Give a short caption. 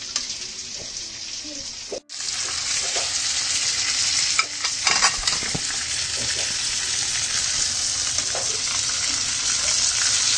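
Ribeye steak sizzling as it sears in hot oil in a frying pan: a steady crackling hiss with occasional small clicks.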